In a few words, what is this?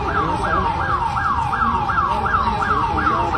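siren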